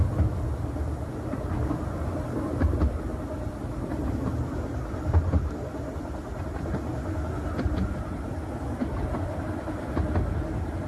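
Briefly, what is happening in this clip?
Steady running noise of a 15-inch-gauge railway carriage on the move, heard from on board: the wheels rumble and click over the rail joints.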